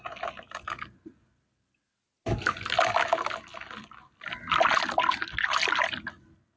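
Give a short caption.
Muddy water sloshing and splashing in a plastic tub as hands squeeze, break and crumble lumps of wet red dirt.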